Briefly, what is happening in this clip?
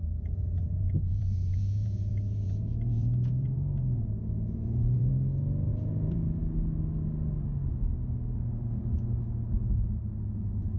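BMW M550d's 3.0-litre quad-turbo inline-six diesel heard from inside the cabin as the car pulls away.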